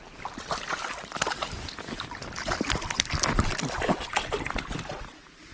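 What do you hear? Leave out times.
Water splashing and sloshing close by.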